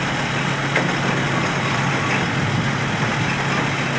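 Heavy truck diesel engine running steadily with an even low hum, with one short knock about a second in.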